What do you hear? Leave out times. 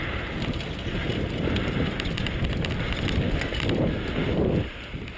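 Mountain bike ride on a dirt trail heard from the rider's camera: tyres rolling and the bike rattling over the ground, with wind rushing on the microphone.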